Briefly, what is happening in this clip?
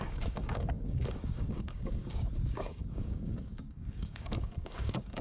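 Irregular sharp knocks and thumps against a plastic kayak as a redfish is handled and laid on a measuring board.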